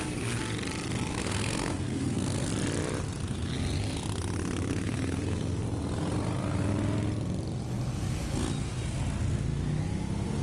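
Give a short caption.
A long procession of motorcycles, many of them cruisers, riding past one after another: a continuous mix of engines, with the pitch sweeping up and down as individual bikes rev and go by.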